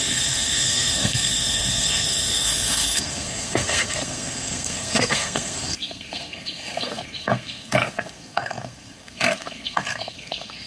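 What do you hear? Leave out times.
Cleaver chopping raw chicken on a wooden cutting board.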